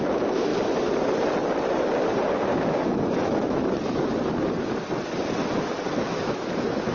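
Steady rushing noise of wind and rough water, with a motorboat running, as a rider is dragged through spray on a tow rope.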